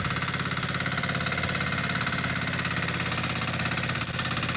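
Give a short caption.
Shrachi mini power tiller's engine running steadily as it tows a trolley loaded with firewood.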